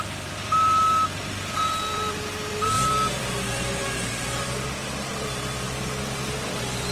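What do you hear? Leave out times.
Caterpillar 216 skid steer loader's diesel engine running steadily, its pitch wavering as the machine works.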